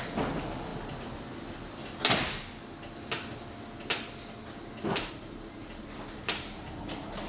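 The sliding doors of a Hamburg U-Bahn car closing, with a sharp knock about two seconds in. Lighter clicks and knocks of the car interior follow every second or so over a faint steady hum.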